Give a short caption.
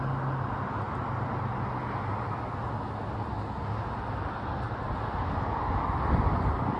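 Outdoor road traffic with wind on the microphone.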